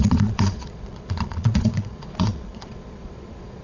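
Typing on a computer keyboard: a quick run of keystrokes in the first second, then scattered single key clicks, dying away to near quiet for the last second.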